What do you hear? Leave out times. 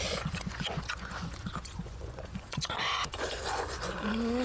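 A person eating roasted cow-leg meat: mouth clicks and lip smacks with a couple of short breathy puffs.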